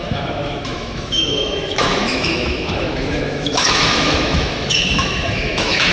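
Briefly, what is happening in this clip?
Badminton rackets striking a shuttlecock during a doubles rally.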